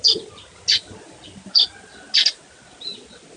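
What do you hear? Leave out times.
A hen pecking feed from an open palm.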